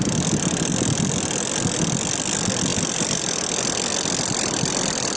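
Penn 9/0 Senator big-game reel being wound in, its gears giving a steady run of light rattling ticks over a steady high hiss.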